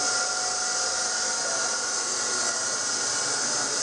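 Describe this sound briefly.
Brewery machinery running.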